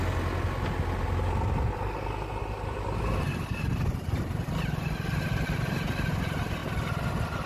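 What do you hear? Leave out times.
Diesel engines running steadily.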